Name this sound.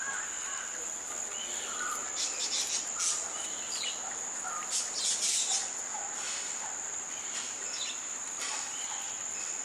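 bird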